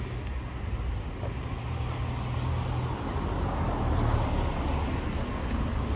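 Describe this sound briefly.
Road traffic: several cars passing one after another, each swelling and fading, over a steady low rumble.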